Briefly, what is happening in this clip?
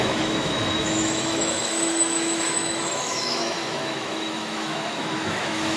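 Steady hum and noise of running machinery, with a steady low drone.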